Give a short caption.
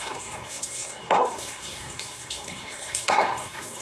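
Water splashing and dripping in a sink or basin, with several sharp, irregularly spaced knocks as things are handled in it.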